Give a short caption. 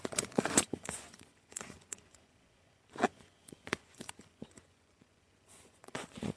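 Close handling noise: irregular rustling and crinkling with a few sharp clicks, as the phone filming him is shifted in his hand and rubs against his fleece jacket.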